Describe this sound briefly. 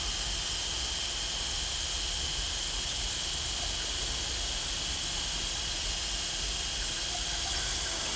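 Automatic laminating machine running.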